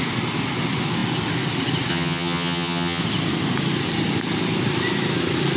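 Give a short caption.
Steady background noise with a few faint clicks scattered through it.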